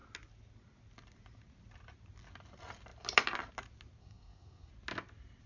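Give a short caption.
Hands working a plastic soldering-iron housing and its cable, looping the cable inside as a strain-relief knot: small clicks and rustles.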